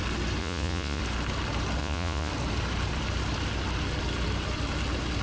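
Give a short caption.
Ground chicken sizzling gently in a frying pan: a steady, even frying hiss.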